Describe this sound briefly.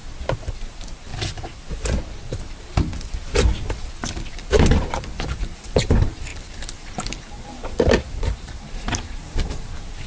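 Irregular light clicks and knocks of handling: snail shells being set down and shifted in a plastic packaging tray by gloved hands.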